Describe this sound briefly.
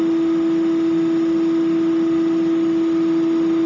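Hydraulic power unit of an FRC davit running with a steady hum on one held tone.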